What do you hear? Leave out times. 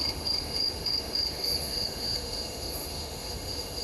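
Night chorus at a waterhole.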